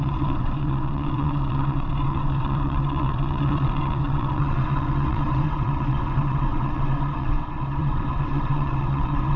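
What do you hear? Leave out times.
Steady rush of wind and road noise picked up by a bike-mounted action camera on a road bike riding in a group.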